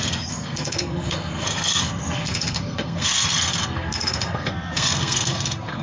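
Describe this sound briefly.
Hand ratchet wrench clicking in irregular bursts of strokes, turning the engine over by hand while the valve clearances are set.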